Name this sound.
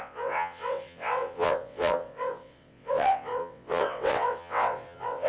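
dog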